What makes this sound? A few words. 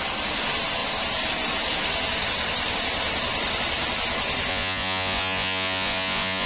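band saw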